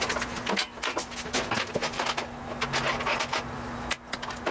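Scattered clicks and light clatter of metal parts and wiring being handled on a stripped mobility scooter chassis, over a steady low hum.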